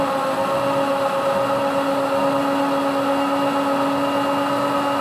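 Electric mixer grinder running at full speed, its stainless steel jar blending curd and water into lassi: a loud, steady motor whine.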